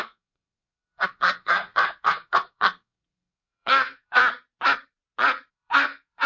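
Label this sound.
duck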